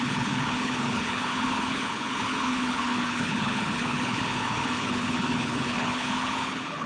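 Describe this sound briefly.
Idealife IL-222 food processor's 800 W motor running steadily and loud while chayote is pushed through the feed tube onto a coarse shredding disc.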